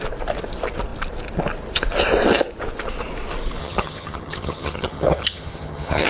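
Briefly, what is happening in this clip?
Close-miked eating sounds: biting soft dumplings in chili-oil sauce off bamboo skewers and chewing them.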